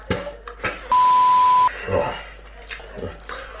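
A single steady high-pitched bleep lasting under a second, about a second in. It is the usual censor bleep laid over a word, and it stands out loudly against a man's low muttering.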